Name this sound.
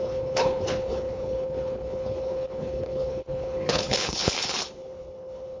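welder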